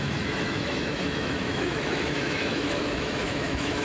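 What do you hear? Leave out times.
Freight train of flatcars and tank cars rolling past close by: a steady rumble and clatter of steel wheels on the rails.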